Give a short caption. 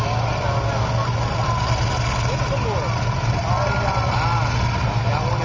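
Engines of several combine harvesters running steadily under load as the machines push against each other, a heavy low drone, with crowd voices calling out over it.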